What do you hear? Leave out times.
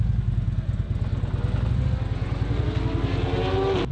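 Harley-Davidson touring motorcycle's V-twin engine running with a fast, pulsing low rumble, revving up several times with rising pitch as it is ridden off.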